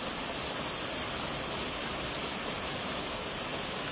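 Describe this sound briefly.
Small rock garden waterfall splashing steadily into a shallow pool: an even, unbroken rush of falling water.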